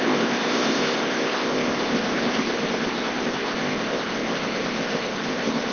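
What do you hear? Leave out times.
Steady rushing outdoor noise.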